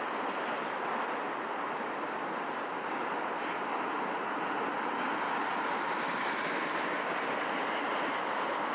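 Freight cars rolling past on steel rails: steady wheel-on-rail noise from autorack and tank cars, growing a little louder about halfway through.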